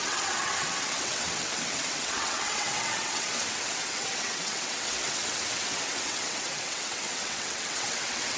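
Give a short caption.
Steady splashing of several swimmers doing front crawl in an indoor pool hall, a continuous rush of water noise.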